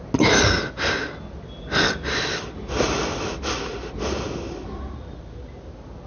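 A person's heavy breathing: about half a dozen sharp, noisy breaths, the first the loudest, growing weaker until they die away about four and a half seconds in.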